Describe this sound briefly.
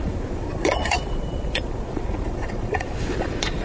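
Handling noises from camping gear on snow: scattered small clicks and crunches as a thermos bottle is set down and the Trangia stove is handled.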